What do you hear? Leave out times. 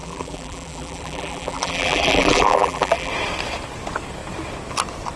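Casting with a baitcasting rod and reel: a sharp click.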